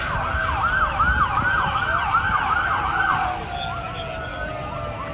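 Emergency vehicle sirens: one cycling in a fast yelp, about four rises and falls a second, then changing to slower falling tones about three and a half seconds in, with a second, lower siren tone sliding slowly downward beneath it.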